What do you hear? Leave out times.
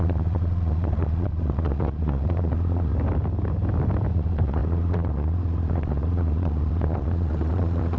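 Harley-Davidson touring motorcycle's V-twin engine running steadily under way, heard from the rider's seat with wind buffeting the microphone.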